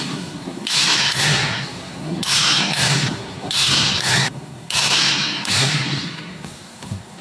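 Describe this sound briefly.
Torque wrench ratchet clicking in a series of quick back-and-forth strokes as a car's wheel nuts are run down and tightened.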